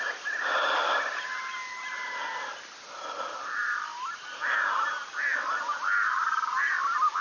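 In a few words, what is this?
bird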